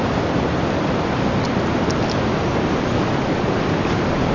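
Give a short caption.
Steady winter wind blowing, an even rushing noise without gusts.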